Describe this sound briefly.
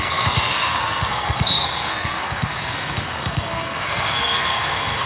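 Indoor volleyball tournament noise echoing in a large hall: a steady din of crowd and play from many courts, with volleyballs bouncing and being struck as sharp thuds, and short high squeaks scattered through it.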